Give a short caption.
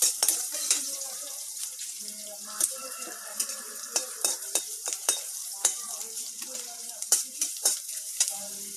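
Metal spatula stirring and scraping food in a wok, with sharp irregular clicks as it strikes the pan, over a steady sizzle of frying in hot oil.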